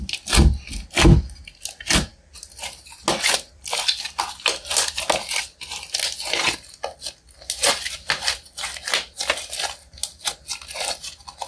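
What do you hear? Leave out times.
Clear slime mixed with crushed bronze eyeshadow being kneaded, folded and stretched by hand, giving dense, irregular sticky crackles and pops.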